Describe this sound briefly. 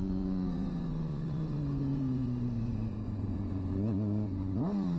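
Honda CBR sport bike engine running loud, winding down slowly as the bike rolls off.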